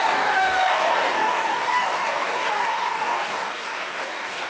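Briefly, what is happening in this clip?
Theatre audience applauding.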